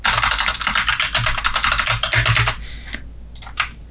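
Fairly faint typing on a computer keyboard: a fast run of keystrokes for about two and a half seconds, then a pause and a couple of separate key presses near the end.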